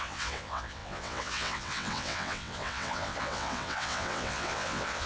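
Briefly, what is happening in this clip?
Dogs splashing and stepping through a shallow stream.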